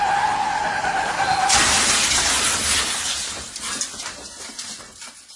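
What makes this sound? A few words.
car crash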